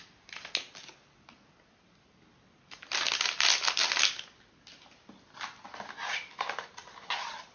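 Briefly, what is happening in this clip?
Blind box packaging being opened by hand: crinkling and tearing in irregular bursts.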